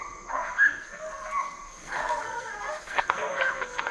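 A pack of deer hounds, Walker hounds and beagles, baying in several overlapping voices as they run a deer's track. The drawn-out bays rise and fall in pitch and follow one another without a break.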